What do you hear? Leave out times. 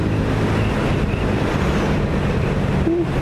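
Wind rushing over the camera microphone while riding, over the steady hum of a Honda CBR150R's single-cylinder engine at cruising speed.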